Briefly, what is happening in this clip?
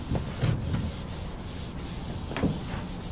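Whiteboard eraser rubbing across a whiteboard in repeated wiping strokes, clearing off marker writing.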